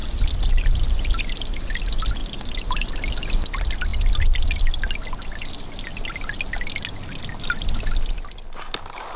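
Small garden-pond fountain spraying water that splashes back onto the pond surface: a steady patter of many droplets over a low rumble. It cuts off suddenly about a second before the end.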